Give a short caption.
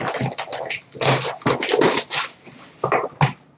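Trading-card packaging being torn open and handled: a few light clicks.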